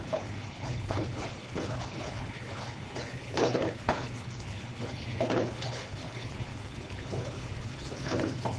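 Black spatula scraping and stirring a mustard-and-spice paste sizzling in oil in a nonstick frying pan, with irregular scraping strokes. This is the bhuna stage, where the masala is fried until its raw smell goes and the oil separates. A steady low hum runs underneath.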